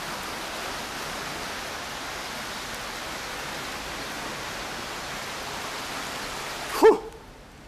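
Steady outdoor hiss, then about seven seconds in a single short, loud, pitched yelp, after which the background goes much quieter.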